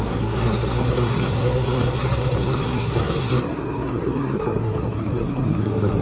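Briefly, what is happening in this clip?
Engine-driven sugarcane juice crusher running steadily, its flywheel turning the rollers as cane stalks are fed through and crushed.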